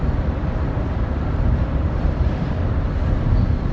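Steady, deep running noise of a moving passenger train, heard from inside the passenger car.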